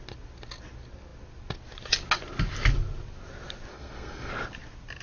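Small clicks and rustles of jumper wires being handled and pushed into a solderless breadboard, with a soft thump about two and a half seconds in.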